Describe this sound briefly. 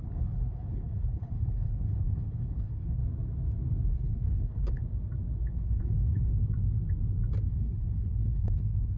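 Steady low road rumble of a moving car heard from inside the cabin.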